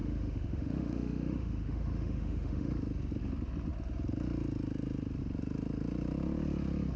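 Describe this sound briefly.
ATV engine running continuously under way.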